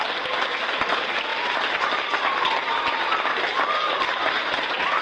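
Audience applauding, a dense clatter of many hands clapping, with high voices calling out over it.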